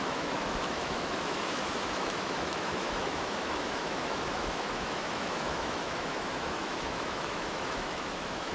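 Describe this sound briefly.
Steady rushing of a waterfall, an even unbroken noise.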